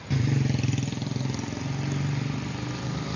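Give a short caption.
Road traffic on a flooded street: car, autorickshaw and motorbike engines running as they drive through standing water, mixed with indistinct voices.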